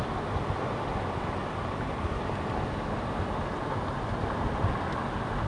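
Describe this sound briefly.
A vehicle driving on a paved road, heard from inside the cab: a steady low rumble of engine and tyres, with a few light bumps.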